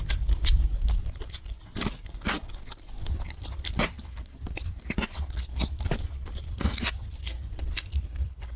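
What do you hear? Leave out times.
Close-miked chewing of a mouthful of rice and fish, with many short wet mouth clicks and smacks. A low rumble from the chewing is strongest in the first part and returns briefly later.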